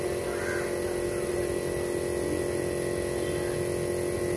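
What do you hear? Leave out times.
Air compressor running with a steady hum while a compressed-air spray gun sprays wood polish.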